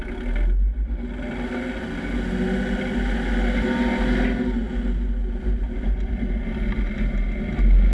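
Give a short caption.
Nissan Patrol Y60 driving on a dirt road, heard from under the chassis.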